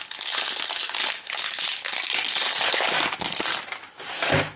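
Crinkling of a trading-card pack's wrapper as the pack is opened and the cards are pulled out. A single soft thump comes near the end.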